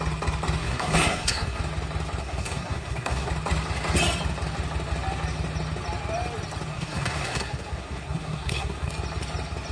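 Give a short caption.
Small engine running steadily at a low drone.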